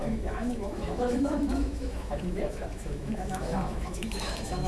lippstadt, lippischer hof, breakfast room
morning time in the hotel breakfast room. a conversation on the table near by
social ambiences/ listen to the people - in & outdoor nearfield recordings